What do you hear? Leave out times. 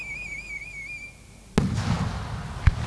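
Fireworks bangs.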